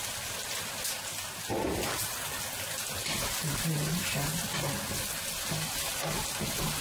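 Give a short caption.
Pre-boiled green beans sizzling in hot oil in a frying pan as a wooden spatula stirs them, with a steady hiss and scattered knocks and scrapes of the spatula against the pan.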